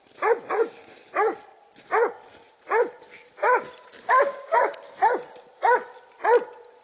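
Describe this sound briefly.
Treeing Walker Coonhound barking treed at the base of a tree.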